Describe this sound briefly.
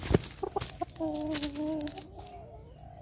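Chickens clucking softly and repeatedly in short calls.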